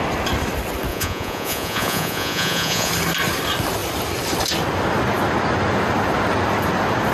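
Footsteps through ferns and undergrowth over a steady outdoor hiss, with a few sharp clicks, two of them louder, a little past the middle.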